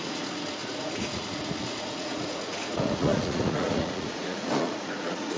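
Indistinct murmur of a group of people in a room over a steady low hum.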